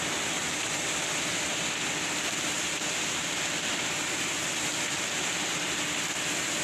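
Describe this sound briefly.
Concrete pump running while concrete pours out of its delivery hose: a steady rushing noise with a faint hum underneath.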